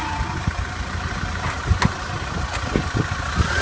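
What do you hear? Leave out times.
Mahindra Thar's engine revving under load as it climbs a loose dirt mound.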